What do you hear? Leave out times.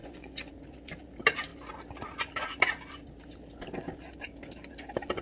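Metal spoon, fork and chopsticks clinking and scraping against stainless steel bowls during a meal, in scattered irregular clicks.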